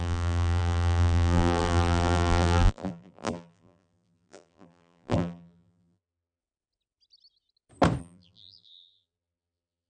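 A vehicle engine running and revving, louder toward the end, then cutting off abruptly about three seconds in. It is followed by several sharp thunks over the next five seconds, with a faint bird chirp near the end.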